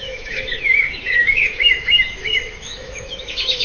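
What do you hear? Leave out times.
Birdsong: several birds chirping and trilling, including fast runs of rapidly repeated chirps.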